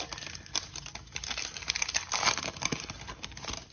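Foil Panini Prizm trading-card pack being torn open and crinkled by hand: a dense run of sharp crackles that stops shortly before the end.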